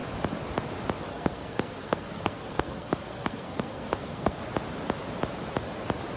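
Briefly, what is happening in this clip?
Steady rushing of muddy floodwater.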